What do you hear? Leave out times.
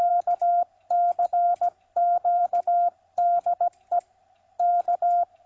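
Morse code (CW) calling CQ, hand-sent with paddles and heard as the Yaesu FTDX3000's steady single-pitch sidetone keyed into short and long beeps, with faint clicks.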